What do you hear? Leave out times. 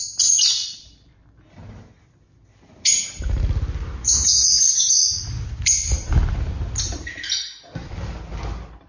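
Pet lovebirds chirping.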